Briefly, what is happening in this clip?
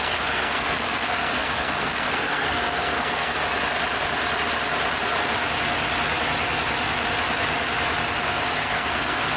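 Lego Technic inline-four vacuum engine running without its supercharger: the vacuum cleaner pulling air through it makes a steady rushing drone with a whine, over a fast rhythmic clatter from the plastic pistons and valve gear.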